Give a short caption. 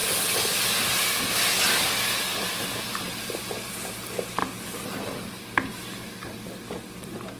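Tomato sauce sizzling hard in hot oil over fried onions as it is stirred in.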